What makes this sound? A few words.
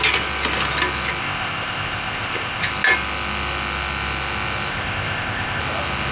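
ladle stirring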